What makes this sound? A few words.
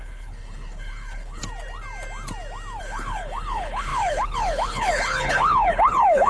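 siren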